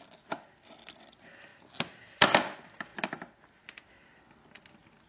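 Hard plastic clicking and creaking as a flathead screwdriver pries the fender tabs of a Peg Perego John Deere ride-on tractor, with a louder snap about two and a half seconds in as a tab pops loose, and a few lighter clicks after.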